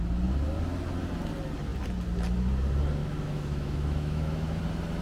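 Off-road 4x4 engine running and revving up and down, its pitch rising and falling, as a vehicle works to get through soft ground.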